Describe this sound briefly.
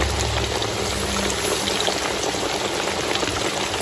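Cornmeal-and-mustard-battered fish frying in hot oil in a skillet: a steady sizzle and crackle, with a few sharp pops from the oil.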